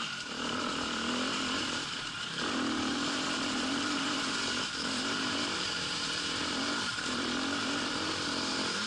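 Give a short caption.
Dirt bike engine being ridden, its revs rising and falling continually as the throttle is worked, with a steady hiss over it.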